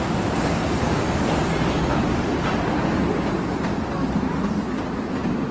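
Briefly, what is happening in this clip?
Small steam locomotive hauling a garden-railway train, heard from the car just behind it.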